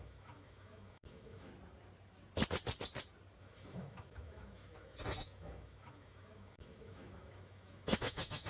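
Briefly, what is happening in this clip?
Philippine hanging parrot (kulasisi) calling.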